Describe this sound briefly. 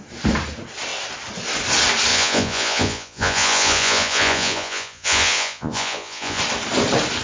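Tissue paper and packaging being handled, rustling and crinkling in irregular bursts with short pauses.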